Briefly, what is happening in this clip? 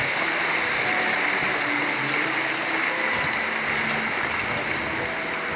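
Outdoor ambience.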